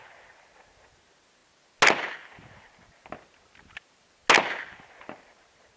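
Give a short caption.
Two handguns, a Smith & Wesson M&P Shield and a Glock 17, firing about fifteen single shots at an irregular pace.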